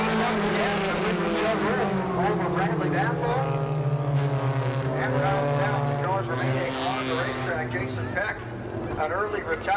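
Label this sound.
race car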